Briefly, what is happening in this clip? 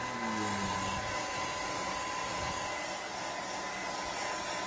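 Handheld hair dryer blowing steadily on a wet dog's coat, its motor giving a steady whine over the rush of air.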